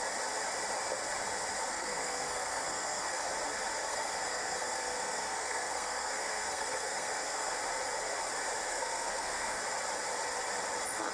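Steady, loud rushing hiss with no pitch or rhythm, unchanging throughout.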